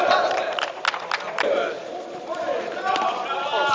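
Players' voices shouting and calling during an indoor five-a-side football game, with several sharp knocks of the ball being kicked in the first couple of seconds.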